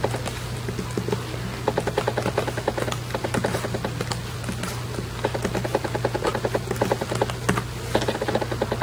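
Typing on a Lenovo S10 netbook's keyboard: quick runs of light key clicks with short pauses between them.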